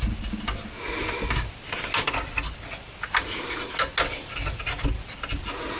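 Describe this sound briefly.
Mechanical whirring and clicking from the exposed loading and disc mechanism of a Pioneer CLD-2950 LaserDisc player.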